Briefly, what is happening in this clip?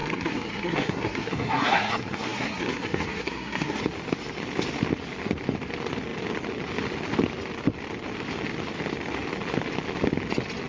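Heavy rain falling on a tent's fabric, heard from inside the tent: a steady, dense crackling patter.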